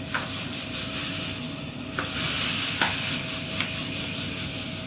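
Sugar being poured from a bag into a mixing bowl on a kitchen scale: a quiet, steady hiss of grains that grows heavier about two and a half seconds in, with a few faint ticks.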